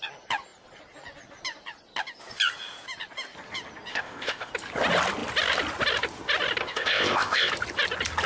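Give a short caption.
American coots calling with short, nasal honking notes. A quick series of notes comes first.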